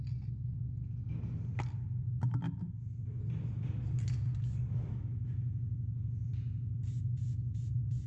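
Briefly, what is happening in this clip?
Aerosol spray-paint can: clicks of the can being handled and shaken early on.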